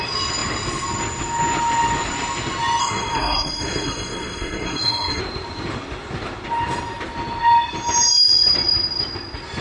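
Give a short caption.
Steel wheels of a 103-series electric train squealing as it rolls through the yard tracks. The squeals come again and again, shifting in pitch, with sharp clicks and knocks from the wheels and rails.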